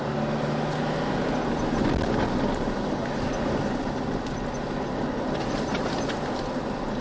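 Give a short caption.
Vehicle driving on a sandy dirt track, heard from inside the cabin: a steady engine drone with tyre and road noise, and a few light rattles.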